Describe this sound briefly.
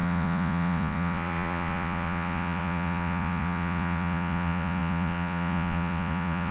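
1999 Case 580L backhoe loader's four-cylinder diesel engine running steadily as the machine is worked. A few sharp clanks break through.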